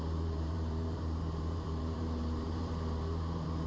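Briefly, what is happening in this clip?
Cessna 172's piston engine and propeller droning steadily in flight, heard from inside the cabin, with a hiss of air over the airframe.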